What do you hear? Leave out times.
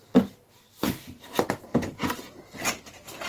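Cardboard packaging handled by hand: box flaps and cardboard sheets rustling and scraping, with scattered knocks and clicks as the box is opened and a moulded pulp insert is lifted out.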